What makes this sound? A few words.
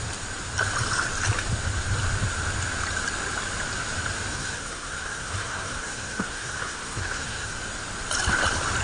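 kayak paddle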